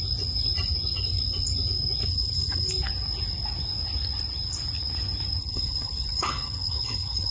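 Steady high-pitched insect drone over a low outdoor rumble, with a few faint clicks, the sharpest near the end.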